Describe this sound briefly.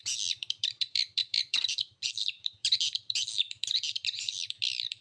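Recorded swiftlet lure call, a dense run of rapid high chirps and twitters made to sound like real swiftlets in the mating season, played loudly through a pair of horn tweeters on a swiftlet-house amplifier to draw swiftlets into a nest house. A low hum runs underneath.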